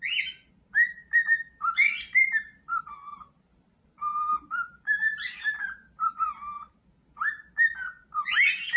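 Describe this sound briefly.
Male cockatiel singing: a string of clear whistled phrases made of short notes and quick upward-sweeping whistles, repeated with brief pauses between.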